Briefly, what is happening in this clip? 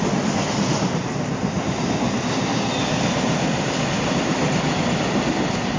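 Freight train of tank wagons passing at speed close by: a continuous loud rumble with wheels clicking over rail joints.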